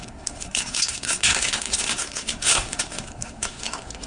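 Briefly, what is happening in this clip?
Foil wrapper of a Panini Contenders basketball card pack crinkling and tearing as it is opened by hand, with the cards rustling as they are slid out.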